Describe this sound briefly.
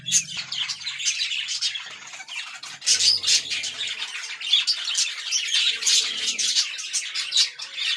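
Budgerigars chattering in a dense, continuous flock of high chirps and warbles, with wings flapping and occasional low pigeon coos.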